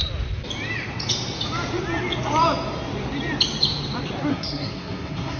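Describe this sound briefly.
A basketball bouncing on a hard outdoor court during play, with irregular sharp thuds of the ball scattered throughout.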